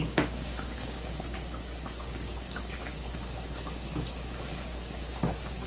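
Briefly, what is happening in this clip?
Pakoras deep-frying in hot oil in an iron kadhai, a steady sizzle, with a few sharp clinks of a metal slotted spoon against the pan as the pieces are turned and lifted out.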